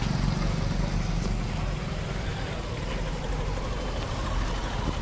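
Auto-rickshaw engine running with road noise while riding along the street, a steady low rumble.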